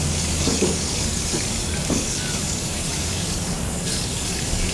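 Water running steadily over a low hum, with a few faint clicks.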